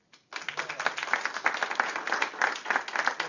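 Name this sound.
audience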